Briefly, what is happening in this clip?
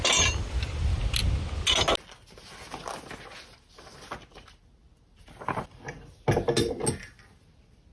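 Metal hardware handled on a wooden workbench: leaf springs, U-bolts, nuts and washers clinking and knocking in separate, irregular clicks and clunks with short pauses.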